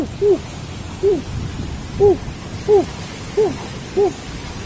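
A man hooting through pursed lips: about eight short hoots, spaced under a second apart, each rising and then falling in pitch.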